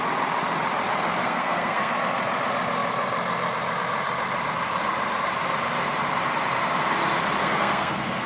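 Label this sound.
coach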